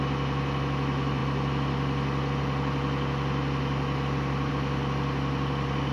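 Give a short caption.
Truck engine running steadily at a constant speed, driving the hydraulics of a Sangdo SC716M truck-mounted crane while its boom is lowered.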